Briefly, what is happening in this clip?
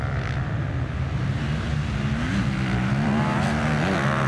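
Dirt bike engines racing on a sand track, revving up and down as bikes pass close by one after another.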